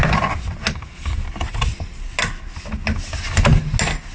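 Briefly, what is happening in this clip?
Steel open-end spanner clinking and knocking against a bolt and the surrounding metal in a car's windscreen cowl as the fastener is turned: irregular clicks and knocks.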